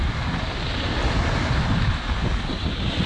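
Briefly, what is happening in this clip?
Wind rushing over an action camera's microphone during a downhill ski run, with the hiss of skis scraping across packed snow that swells and fades with each turn.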